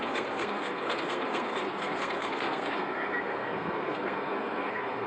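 Paper pages of a paperback manga volume being turned and rubbed by hand, rustling over a steady hiss. A fast, even ticking of about five a second runs alongside and stops about halfway through.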